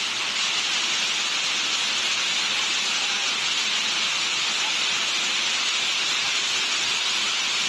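Waterfall cascading down a rock face: a steady, unbroken rush of water.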